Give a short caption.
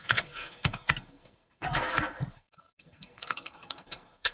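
Typing on a computer keyboard: irregular keystrokes in short runs.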